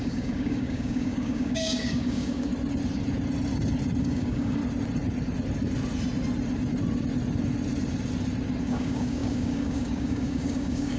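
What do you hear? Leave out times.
Czech-built ChS8 electric locomotive running slowly on its own: a steady low hum over a rolling rumble.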